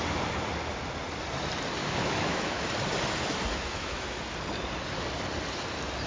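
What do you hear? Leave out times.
Ocean surf breaking and washing up a sand beach.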